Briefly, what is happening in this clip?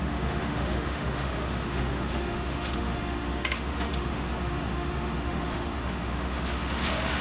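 Wort draining from a lifted mesh grain basket and splashing back into a Clawhammer Supply brew-in-a-bag kettle, a steady pouring over a low hum. Occasional metal clunks as the basket is handled on the kettle rim.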